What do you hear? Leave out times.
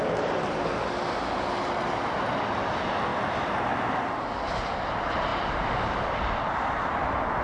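Lorries and cars passing on a dual carriageway.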